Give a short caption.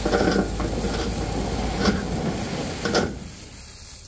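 A load of gravel slides and pours out of a raised dump-truck tipper body.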